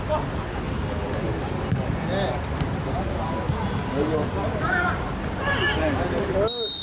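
Players shouting across a football pitch, with one sharp ball kick about two seconds in. Near the end a referee's whistle blows once, loud and steady for under a second, stopping play for a foul as a player goes down.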